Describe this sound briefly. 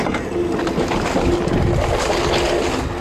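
Mountain bike rattling and knocking over a rocky trail, with wind and tyre noise.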